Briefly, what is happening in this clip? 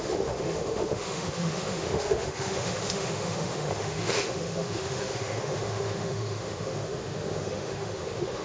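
Jet ski engine running steadily, with wind buffeting the microphone and water splashing.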